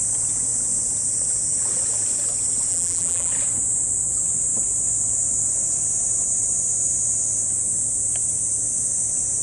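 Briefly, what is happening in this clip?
Steady high-pitched buzzing of an insect chorus running without a break, over a faint low hum, with a few brief soft sounds here and there.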